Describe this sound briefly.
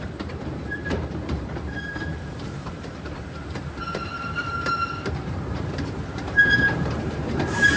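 Taipingshan forest railway's small narrow-gauge tourist train running, a steady rumble with wheels clacking over the rail joints.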